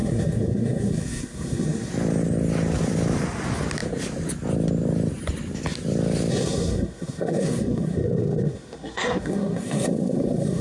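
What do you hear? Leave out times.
Domestic cat purring continuously while being stroked, swelling and fading in an even rhythm with each breath in and out.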